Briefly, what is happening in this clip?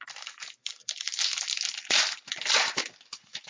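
A basketball trading-card pack's wrapper being torn open and crinkled.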